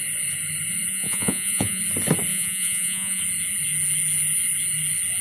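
Dense, steady chorus of night insects, high-pitched. A low steady hum runs underneath, and a few short clicks come between about one and two seconds in.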